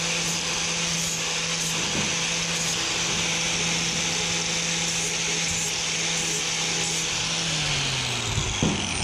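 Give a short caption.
Angle grinder running steadily while grinding and cleaning up cut square steel tubing, a motor whine under a high grinding hiss.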